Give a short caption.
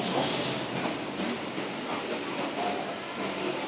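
Interior of a CSR Nanjing Puzhen-built metro car standing at a platform.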